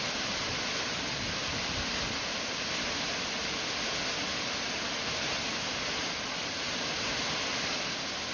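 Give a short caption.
Aasleagh Falls, a broad waterfall, pouring over a rock ledge into a churning pool: a loud, steady rush of falling water.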